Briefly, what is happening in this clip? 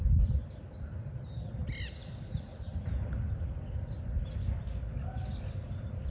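Birds calling now and then over a steady low outdoor rumble.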